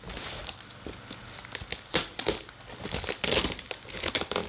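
Plastic stretch wrap on a cardboard box being cut and pulled open by hand: irregular crackling and crinkling, busiest in the second half.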